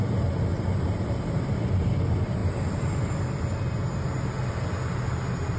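Pilatus PC-6 Porter's engine and propeller heard from inside the cockpit on final approach and landing on a grass airstrip. It is a steady deep drone, with a faint high whine above it that slowly drifts down in pitch.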